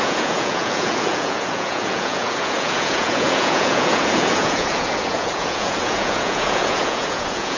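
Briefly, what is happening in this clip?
Ocean surf.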